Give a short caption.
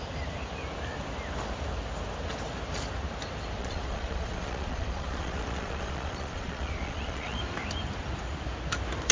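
An RC scale crawler creeping through undergrowth over leaf litter and twigs.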